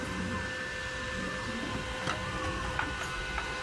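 A newly switched-on electric welding machine idling with a steady hum made of several even tones, with a few sharp clicks, the loudest near the end.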